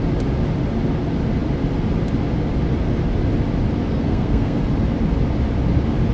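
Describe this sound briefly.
Running sound inside a JR 115-series electric train's motor car as it pulls away from a station: the traction motor hum and wheel rumble grow steadily louder as the train accelerates.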